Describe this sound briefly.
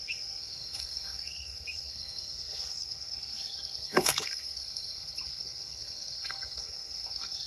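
Several short splashes and sloshes of water as a hooked tilapia thrashes at the surface and is lifted out on a fishing line. Under them runs a steady high-pitched drone of insects.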